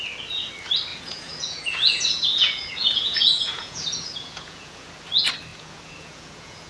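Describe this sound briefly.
Songbirds singing.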